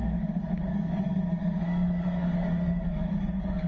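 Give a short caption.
LS3 V8 engine of a 1987 Camaro Z28 race car at racing speed, heard from inside the caged cockpit. Its note rises and falls with the throttle through the corners.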